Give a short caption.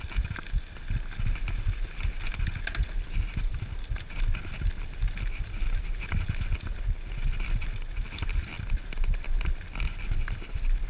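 Mountain bike rolling down a loose gravel trail: tyres crunching over stones and the bike rattling with constant irregular knocks as it bounces over the rough ground, over a steady low rumble.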